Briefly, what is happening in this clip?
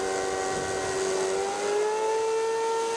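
Small electric motors of a garden-scale model rotary snowplough train whining as the plough cuts through snow.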